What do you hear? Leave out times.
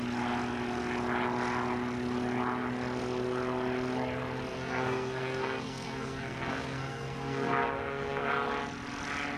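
Propeller engine of a Kestrel Hawk ultralight running steadily in flight.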